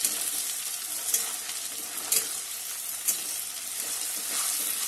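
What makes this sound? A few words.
frying food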